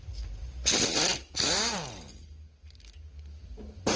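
A power tool working on the cylinder-head bolts of a Subaru 360's two-stroke engine in short bursts: one burst a little after half a second in, then a whine that rises and falls in pitch, and a shorter burst near the end.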